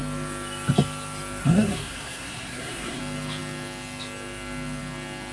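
Steady low electrical hum, like mains hum, with two brief low sounds about a half and one and a half seconds in.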